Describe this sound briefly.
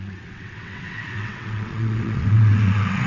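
A classic car's engine at speed, passing close by.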